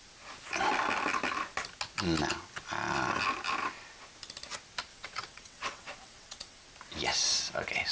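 Typing on a computer keyboard: quick runs of key clicks, densest in the second half, with soft muttering in between.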